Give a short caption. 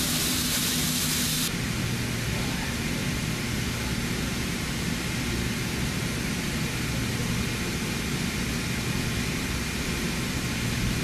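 CNC machine tools running with a steady hum, broken by two short bursts of hissing spray.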